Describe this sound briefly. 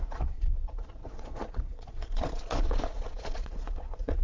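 Shrink-wrap plastic crinkling and tearing as it is stripped off a cardboard trading-card box, with a knife blade scraping as it slits the seal.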